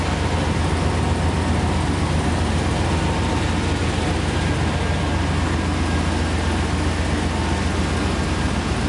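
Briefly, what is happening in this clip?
The pickup's 5.7-litre V8 idling steadily: a constant low rumble with an even hiss over it.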